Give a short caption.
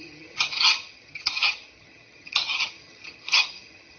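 Chef's knife slicing an orange sweet pepper on a hard stone cutting surface.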